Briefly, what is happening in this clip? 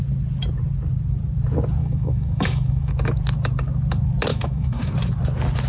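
Steel chain on a Texas Fence Fixer clinking and rattling in scattered sharp clicks as the tool's arms are drawn together and the chain is hooked to hold the barbed wire tensioned. A faint low hum runs underneath.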